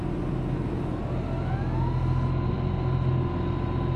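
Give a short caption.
John Deere 5075E tractor's diesel engine running steadily.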